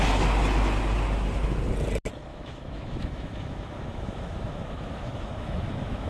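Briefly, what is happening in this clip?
Heavy diesel trucks and motorbikes passing close by as they climb a bridge incline, the engines' low rumble swelling as each vehicle nears.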